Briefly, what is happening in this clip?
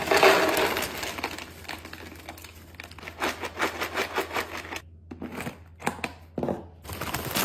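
Foil chip bags crinkling as they are torn open, and chips rattling and clattering as they are tipped into a clear plastic storage canister. The sound comes in about four separate bursts, with the canister's push-button lid pressed shut.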